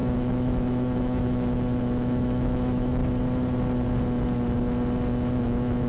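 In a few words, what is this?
drone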